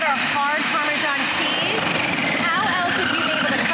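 NutriBullet Veggie Bullet electric food slicer running steadily with a motor whine as a potato is pressed through its slicing disc; the whine sags in pitch briefly about three seconds in.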